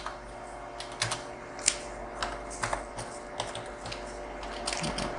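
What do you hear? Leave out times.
Typing on a computer keyboard.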